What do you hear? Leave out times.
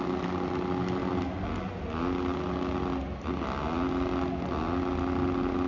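Freestyle motocross dirt bike engine held at high revs in a burnout that sends up tyre smoke.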